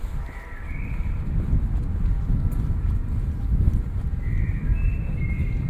schönfeldstraße, Munich 德國 - Bells and birdsong
walking in the Street, Bells and birdsong
Munich, Germany, 11 May